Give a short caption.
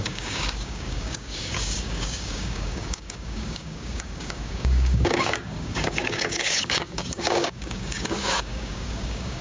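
Close-up handling of cardboard and clear plastic while packing photocards: fingers rubbing, sliding and scraping on the materials.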